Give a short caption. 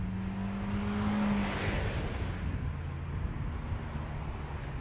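A motor vehicle passing close by.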